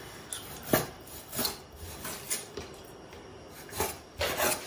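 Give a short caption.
Kitchen knife cutting raw topside beef into shreds on a bamboo cutting board: a few separate knocks of the blade on the wood, the first the loudest.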